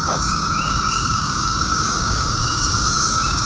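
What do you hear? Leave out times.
Steady drone of a Brood X periodical cicada chorus.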